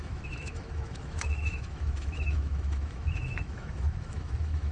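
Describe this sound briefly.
Hands working cable ties and wiring on an e-bike frame, with a few sharp clicks.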